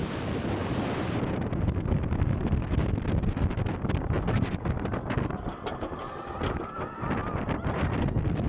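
Heavy wind buffeting a head-worn camera's microphone over the steady rumble and clatter of a Bolliger & Mabillard wing coaster train running along the track at speed. A faint thin whine comes in briefly a little past the middle.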